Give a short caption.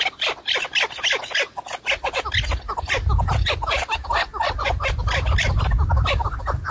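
Chukar partridges calling.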